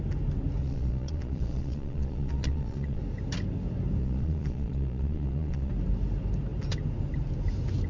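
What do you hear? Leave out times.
Car cabin road noise: a steady low rumble of the car driving.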